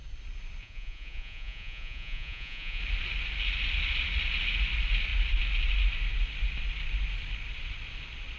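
Car driving on a snow-packed, gravelled road: a steady low wind rumble on the microphone with a hiss of road noise that swells in the middle and eases off again.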